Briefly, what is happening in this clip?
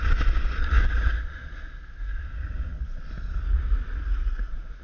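Wind rushing over the microphone of a skier's body-worn camera during a downhill run, with a steady hiss of skis sliding on packed snow.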